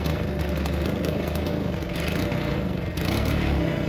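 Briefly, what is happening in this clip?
Small engine of a Fimag portable generator running unevenly, its speed surging up and down again and again because the governor is not holding it steady. The owner puts this down to too much oil filled into the regulator housing.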